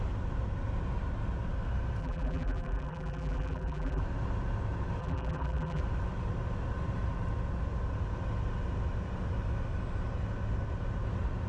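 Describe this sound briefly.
Volvo semi-truck driving at steady highway speed: a constant low engine drone and road rumble that does not change.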